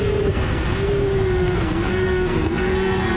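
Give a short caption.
Onboard sound of a Suzuki GSX-R600 racing motorcycle's inline-four engine at speed over heavy wind rush.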